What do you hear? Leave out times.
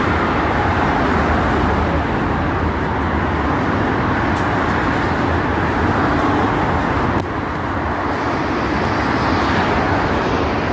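Steady city street noise as a 71-407-01 tram pulls away from the stop and runs off along its track, with road traffic passing alongside.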